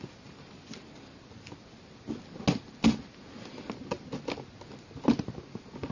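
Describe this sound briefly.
Cardboard shipping box being opened by hand: tape and cardboard tearing in short, irregular rips and snaps, with some crinkling between them.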